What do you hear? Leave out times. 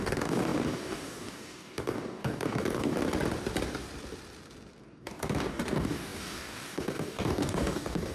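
Fireworks display going off: rapid, overlapping bangs and crackling from many aerial shells, coming in waves.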